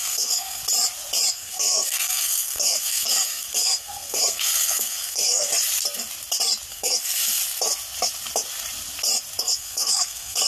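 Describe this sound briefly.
Sliced onions sizzling in hot oil in an iron kadai, stirred with a wooden spatula that scrapes and knocks against the pan in quick, irregular strokes.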